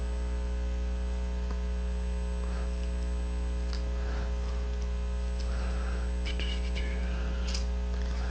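Steady electrical mains hum, with faint rustles and ticks of Bible pages being turned while a passage is looked up.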